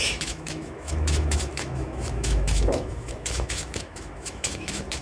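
A deck of cards being shuffled by hand: a quick, uneven run of soft papery flicks and snaps, at a moderate-low level.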